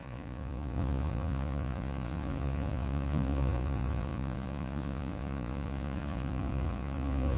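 Tractor diesel engine running steadily at low speed, a constant low-pitched drone.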